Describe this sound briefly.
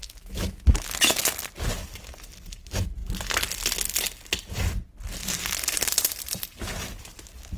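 Bead-filled slime being kneaded and squeezed by hand, giving dense crackling and popping.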